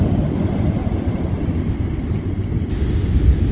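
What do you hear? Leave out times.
Wind buffeting the microphone over waves washing on a rocky shore.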